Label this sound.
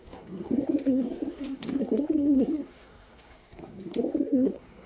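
pigeon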